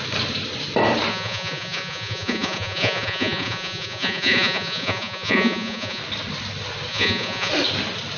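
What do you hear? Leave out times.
Salted fish pieces frying in hot oil in a wok with a steady sizzle.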